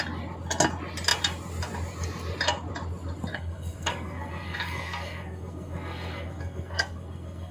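Small irregular metallic clicks and taps as a hose nozzle fitting is threaded by hand into a truck's 24 V air horn relay valve, over a steady low hum.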